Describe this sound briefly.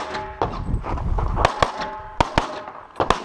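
Pistol shots fired in quick pairs and short strings, about fourteen sharp reports.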